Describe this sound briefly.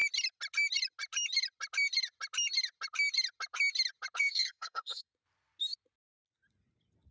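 Grey francolin calling.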